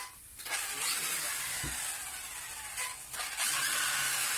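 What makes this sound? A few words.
RC car motor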